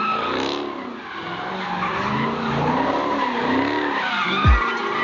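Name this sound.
music and cars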